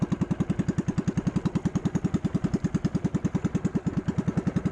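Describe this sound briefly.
Small boat engine running steadily with a rapid, even beat, pushing a narrow banca across the lake.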